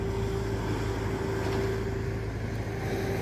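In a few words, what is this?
excavator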